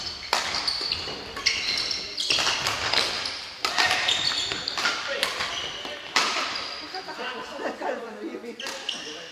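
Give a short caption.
Badminton play in a large hall: repeated sharp racket-on-shuttlecock strikes and short high squeaks of court shoes on the wooden floor, echoing, with voices of other players in the background.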